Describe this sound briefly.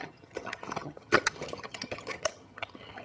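A Doberman eating close to the microphone: irregular wet chomping, smacking and licking as it chews grapefruit segments and greens off a plate.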